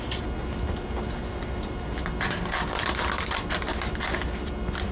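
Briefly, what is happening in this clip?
Papery crackling and rustling of a sheet of phyllo dough being smoothed and brushed with melted butter using a pastry brush.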